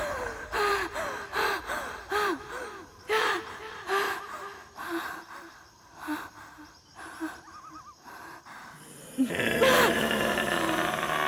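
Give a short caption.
A frightened woman's gasping breaths.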